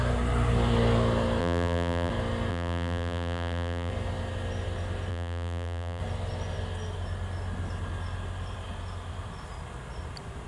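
A vehicle passing by: a low hum that swells to its loudest about a second in, then fades away over the next several seconds. Faint high chirps repeat about twice a second through the second half.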